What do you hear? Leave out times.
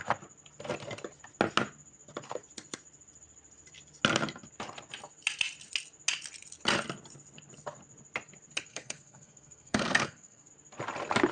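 Hard plastic toy kitchen pieces and play fruit clattering and knocking together as they are rummaged through, picked up and set down on a table, in irregular bursts of clicks with short pauses between.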